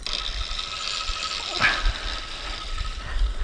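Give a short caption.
Wind rumbling on an outdoor microphone, uneven and low.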